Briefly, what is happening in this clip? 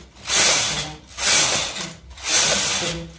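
Knitting machine carriage pushed back and forth across the needle bed, knitting row after row.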